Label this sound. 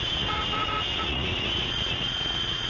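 motorcycles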